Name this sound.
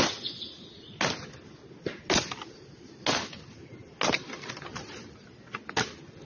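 wood chopping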